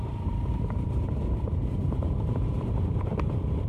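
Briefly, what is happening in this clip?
Motorcycle engine running steadily while riding, a loud low rumble with a thin steady whine above it throughout.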